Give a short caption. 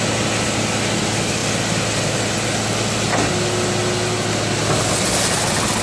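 Engine of a Tenias continuous almond-harvesting machine running steadily.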